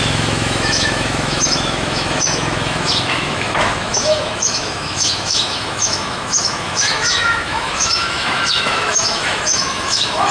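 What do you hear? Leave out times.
A motor vehicle passes.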